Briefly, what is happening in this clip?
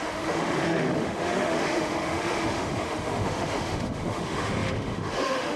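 Red electric multiple unit passing through a station.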